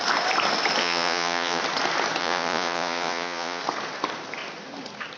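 Audience applause: many hands clapping together in a dense patter that dies away near the end.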